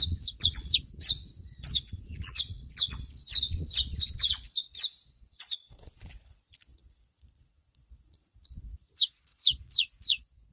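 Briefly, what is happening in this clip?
Saffron finches chirping and singing in bouts of rapid, sharp, high notes, with short pauses between bouts.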